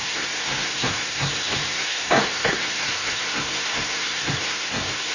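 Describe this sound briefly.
Kitchen knife mincing garlic on a plastic cutting board: a handful of scattered, sharp taps of the blade against the board over a steady faint hiss.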